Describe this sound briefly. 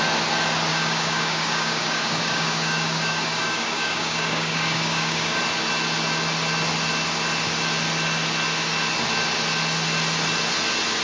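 Steady mechanical hum: a constant low drone with a few fixed higher tones over a steady wash of noise.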